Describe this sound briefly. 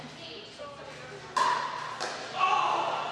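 Pickleball paddles hitting a plastic pickleball during a rally.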